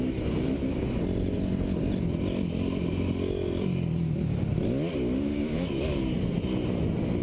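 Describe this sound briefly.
Honda CRF250 motocross bike's single-cylinder four-stroke engine ridden hard on a dirt track, its pitch rising and dropping again and again as the throttle opens and closes, heard close up from a helmet camera.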